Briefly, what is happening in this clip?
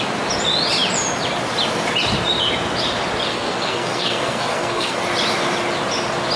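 Wild birds chirping and calling, many short high chirps overlapping, over a faint steady hum.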